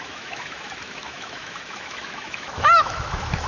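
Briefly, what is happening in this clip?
Steady hiss of heavy rain and running water.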